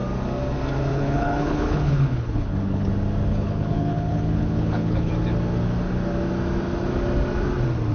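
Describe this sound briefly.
Opel 1204 (Kadett C) four-cylinder engine heard from inside the cabin.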